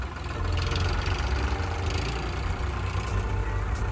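Eicher 557 tractor's diesel engine idling steadily with a deep, even rumble.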